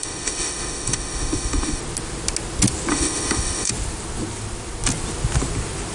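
Metal hive tool prying and scraping at the wooden frames of a beehive super: a scattered series of sharp clicks and scrapes, the loudest a little past three and a half seconds in.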